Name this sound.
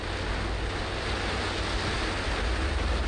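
car interior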